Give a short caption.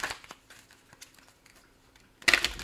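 A deck of oracle cards being shuffled by hand.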